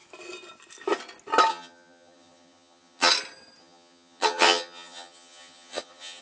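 Heavy cast iron Dutch oven lid being lifted off the pot and set aside: a series of sharp metal clanks and clinks, several of them ringing briefly.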